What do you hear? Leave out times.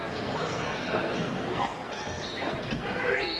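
Basketball bouncing and dribbling on a hardwood gym floor amid the steady chatter of a crowd, echoing in a large gym.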